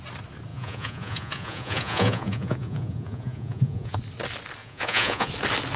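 Footsteps in boots on dry dirt, scattered light crunches with a single sharper knock a little over one and a half seconds in and quicker steps near the end.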